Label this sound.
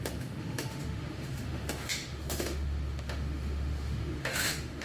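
fish scaler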